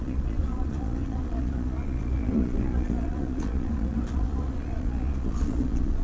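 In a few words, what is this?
train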